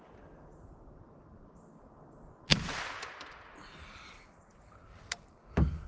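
A single rifle shot about three seconds in, dying away over about a second, from a scoped rifle fired at a raccoon caught in a trap. A sharp click and then a low knock follow shortly before the end.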